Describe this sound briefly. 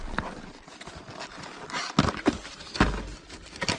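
A small cardboard box being handled and opened by hand, its flaps scraping and snapping, with plastic wrapping crinkling as a part is taken out. Irregular rustles and clicks.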